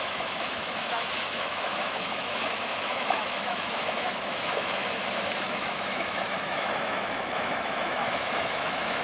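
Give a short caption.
A motor cruiser's engine running steadily as it passes close by, with its wash moving on the water and wind buffeting the microphone.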